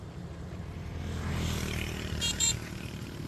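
An engine running steadily with a low rumble, with two short high-pitched sounds about two and a half seconds in.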